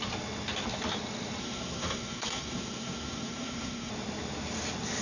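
Computer keyboard being typed on: a few separate key clacks over the first two and a half seconds, the last and loudest about two and a half seconds in. A brief soft hiss near the end.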